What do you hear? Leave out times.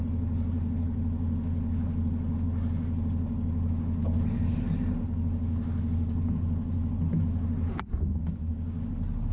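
Inboard diesel engine of a Sun Odyssey 379 sailing yacht running steadily under motor.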